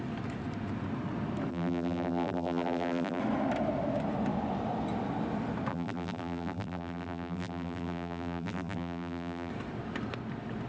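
A road vehicle passing by, its noise swelling and then fading over a few seconds and loudest about two and a half seconds in, with light scattered ticks.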